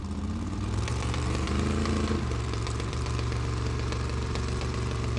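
Formula Offroad buggy's engine revving hard under load on a dirt climb: the revs rise over the first two seconds, then hold high and steady. Many sharp clicks and crackles are mixed in throughout.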